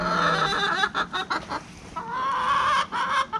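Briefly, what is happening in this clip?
A flock of chickens clucking in their run, with two drawn-out calls.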